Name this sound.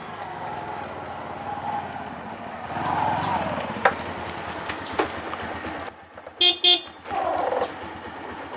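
motorcycle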